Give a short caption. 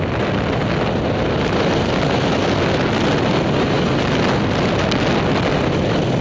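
Airflow rushing over a hang glider–mounted camera's microphone in flight.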